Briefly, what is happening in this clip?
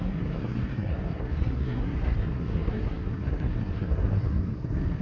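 Wind buffeting the microphone of a camera riding on a moving vehicle, over a steady low rumble of road noise.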